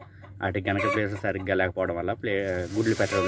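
A hen sitting on her straw nest clucking in a quick run of short calls that begin about half a second in. Near the end the straw rustles.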